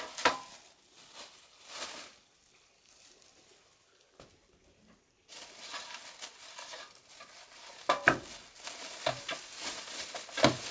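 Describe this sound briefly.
Thin plastic bags crinkling and rustling as raw beef bones are pulled out of them, with a few sharp knocks as bones land on a metal tray.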